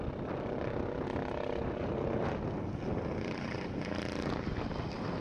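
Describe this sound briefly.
Flying Bulls Bo105 helicopter flying a display overhead: rotor and turbine engine noise, with a whine that rises and falls in pitch as it manoeuvres.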